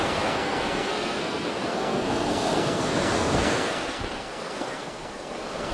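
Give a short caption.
Surf breaking and washing up the sand, with wind buffeting the microphone.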